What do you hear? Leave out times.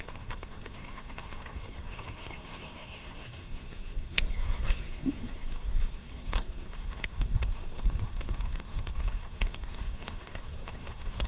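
Water lapping and splashing against the hull of a small wooden boat.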